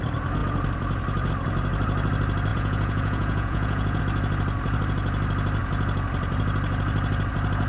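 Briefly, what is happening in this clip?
Radical SR3 race car's engine idling steadily, heard from the open cockpit.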